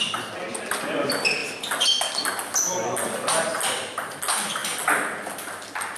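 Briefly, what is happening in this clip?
Table tennis ball clicking back and forth off bats and the table through several doubles rallies, short sharp ticks at a quick, uneven pace with brief gaps between points.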